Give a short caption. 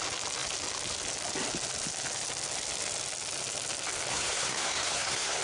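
Molten copper poured from a crucible into sand moulds, with a steady hiss and fine crackling as the metal fills the cavities and bubbles in the sand.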